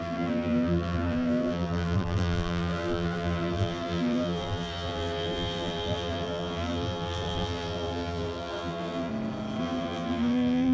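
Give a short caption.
Small pit bike engines running at speed, their pitch rising and falling with the throttle.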